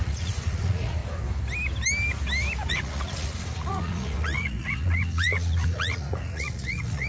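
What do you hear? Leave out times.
Nursing puppies squeaking and whimpering.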